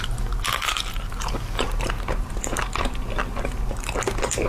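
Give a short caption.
Close-miked wet chewing and biting as pieces of spicy seafood in chili oil are pulled apart by hand and eaten.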